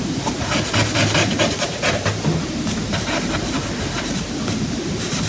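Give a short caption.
Willow charcoal stick scratching faintly over cartridge paper in many short, quick strokes, shading a drawing.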